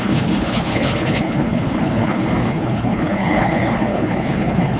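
A steady low rumble, with faint high crackling for the first second and a half.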